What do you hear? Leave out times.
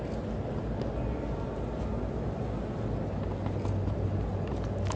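Open-stadium ambience: indistinct voices of people around the pitch over a steady low hum, broken by a few sharp clicks or knocks.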